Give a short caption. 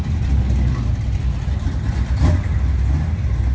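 Classic cars' engines running at low speed close by, a steady deep drone.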